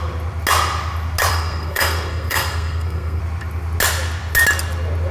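Light taps of a copper mallet on a nut fitted to the end of a Honda Camino PA50 moped crankshaft, knocking the crankshaft out of its crankcase half. There are about seven sharp taps at uneven spacing, two of them close together near the end, each with a brief metallic ring.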